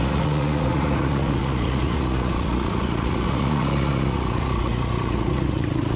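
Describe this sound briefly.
Yamaha WR250F dirt bike's four-stroke single-cylinder engine being ridden, its pitch rising and falling over and over as the throttle opens and closes.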